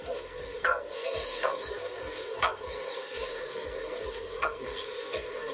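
Metal spatula scraping around the inside of a steel wok while stir-frying bacon and onion, with a few sharp clinks where it knocks against the pan.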